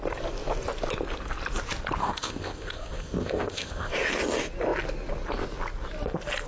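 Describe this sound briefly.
Close-miked eating of roast lamb: steady chewing and biting with wet smacks, as the meat is pulled apart by hand.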